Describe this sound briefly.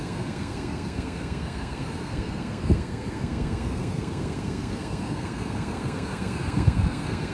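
Heavy surf breaking on a sandy beach, mixed with strong wind buffeting the microphone.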